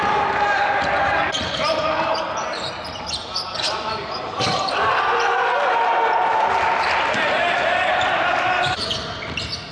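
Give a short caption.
Live basketball game sound in a large, echoing indoor hall.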